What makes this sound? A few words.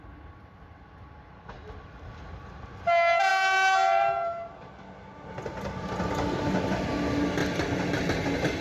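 train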